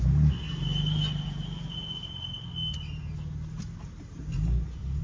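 A high-pitched screeching from the 2018 BMW M3 as it drives slowly, held for about two and a half seconds and then stopping. It sounds over the low running of the car's engine, which swells twice. After the flood, the owner thinks a twig caught under the car made the screech.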